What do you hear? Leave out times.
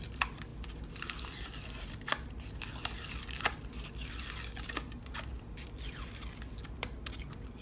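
Dried masking fluid being rubbed up and peeled off watercolour paper with the fingertips: faint, close peeling of the rubbery film in repeated strokes, with scattered small ticks.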